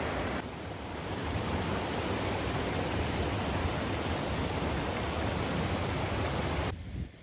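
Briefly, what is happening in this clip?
Waterfall and cascade with falling water rushing and splashing into a plunge pool: a loud, steady rush. The loudness and tone change abruptly a few times.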